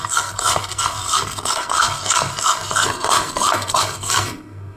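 Spoon beating dhokla batter quickly in a stainless steel bowl, about three scraping strokes a second, stopping near the end. The batter is being mixed fast just after Eno fruit salt was added and activated with water.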